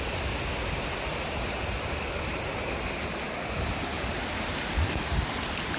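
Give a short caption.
Shallow river rushing over rocks, a steady, even rush of water.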